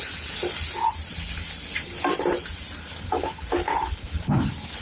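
Soya chunks frying in oil in a non-stick kadai, with a faint steady sizzle, while a spatula stirs them, making a scatter of short scrapes and knocks against the pan, most of them in the second half.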